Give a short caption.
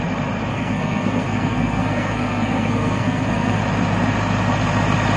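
Tractor engine running with the towed Husar air-blast sprayer's fan blowing spray: a steady hum under a broad rush of air, growing louder as the rig approaches.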